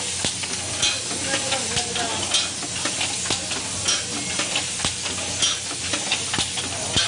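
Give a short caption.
Automatic mascara filling, plugging and capping machine running: a steady hiss over a low hum.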